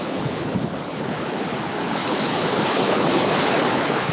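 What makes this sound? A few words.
ocean surf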